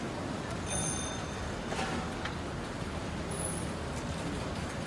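Busy street ambience: a steady rumble of traffic, with a brief high-pitched ring about a second in.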